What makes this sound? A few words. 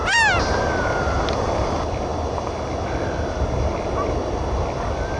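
gull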